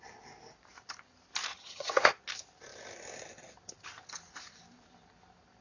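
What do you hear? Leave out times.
Snap-off craft knife slicing through tracing paper along a steel ruler on a cutting mat: a series of short scraping cuts.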